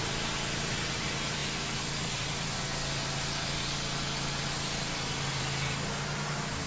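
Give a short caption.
Wood-Mizer LT15 band sawmill running.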